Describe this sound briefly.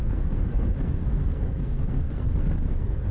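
Kawasaki Vulcan cruiser motorcycle running at road speed, mostly heard as a loud, steady rumble of wind buffeting the microphone, with the engine's drone underneath.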